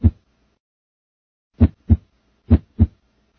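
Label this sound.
heartbeat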